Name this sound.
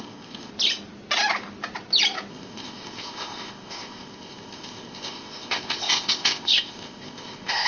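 budgerigar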